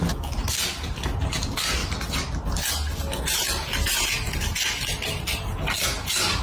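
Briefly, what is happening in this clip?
A dog chewing small dried fish: a quick, irregular run of crisp crunches and bites, with short pauses.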